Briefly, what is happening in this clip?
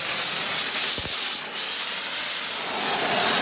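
Metalworking sounds in a fabrication shop. First come a few short knocks and clatters.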